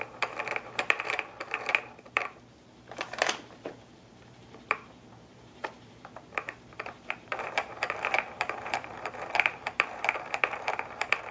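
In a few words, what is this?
baby toy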